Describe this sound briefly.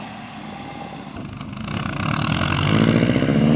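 Subaru Forester STi's turbocharged flat-four engine revving hard under acceleration as the car drives through deep snow, over the rush of tyres and spraying snow. The sound comes in several sections that cut off abruptly.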